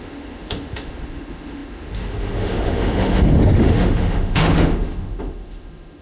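Elevator door sliding along with a rumble that builds and peaks, then stopping with a sharp thud and a smaller knock, after two light clicks about a second in.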